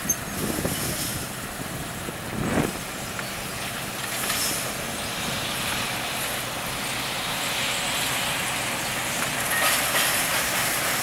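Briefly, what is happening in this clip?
Two diesel cane train locomotives running as they pass.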